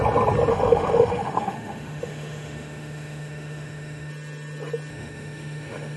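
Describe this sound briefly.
Underwater camera audio: a steady electrical hum.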